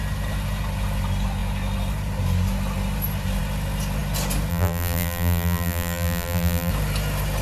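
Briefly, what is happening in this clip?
Bulldozer diesel engine running steadily at an even low pitch, easing up slightly now and then.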